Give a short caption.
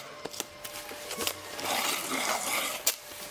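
Products being packed into a cardboard shipping box: irregular knocks and clatter of bottles and items going in, with cardboard rustling. A faint steady tone sounds underneath through most of it.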